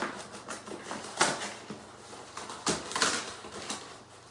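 Thin cardboard box being handled and opened by hand: a few short scrapes and rustles of cardboard as the flap is worked open.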